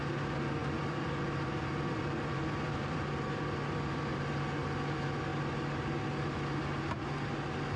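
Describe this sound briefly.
Tractor engine running steadily at an unchanging speed, a constant hum.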